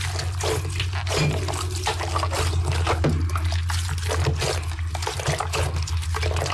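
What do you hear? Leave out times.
Hands squishing slime packed with purple beads: a dense, wet crackling and squelching over a steady low hum.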